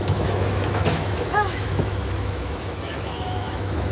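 Gondola lift running, with a steady low mechanical hum and a few sharp clicks and knocks as a cabin is boarded.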